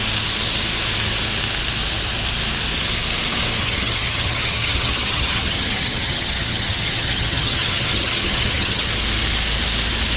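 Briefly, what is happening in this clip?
Ground-beef smashburger slider patties sizzling steadily on a hot Camp Chef flat top griddle.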